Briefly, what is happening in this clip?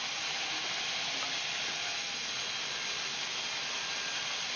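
Large band saw resawing 8-inch-wide walnut planks into thin slices. It makes a loud, steady cutting hiss with no breaks.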